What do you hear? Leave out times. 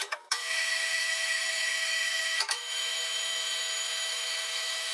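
Metal lathe running and cutting steel, the tool turning and thread-cutting a steel tube: a steady gear and motor whine with the scrape of the cut.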